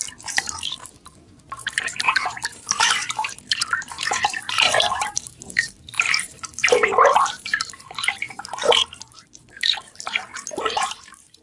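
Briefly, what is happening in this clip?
Water drops falling into water, dripping and splashing irregularly in short bursts.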